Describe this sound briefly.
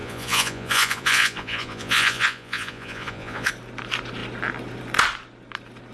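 Crackling, crinkling and sharp snaps as peel ply and breather cloth are pulled off cured carbon fiber and the stiff resin-set parts are flexed out of their 3D printed TPU molds. The snaps come in scattered clusters over a low steady hum.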